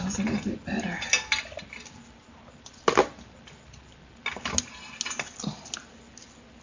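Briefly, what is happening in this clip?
A deck of tarot cards being shuffled by hand.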